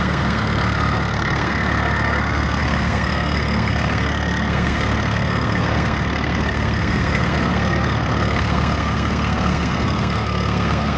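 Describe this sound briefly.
Eicher 480 tractor's diesel engine running steadily under load, driving a threshing machine that chews through whole mustard plants as they are fed in; the combined engine and thresher din is loud and constant.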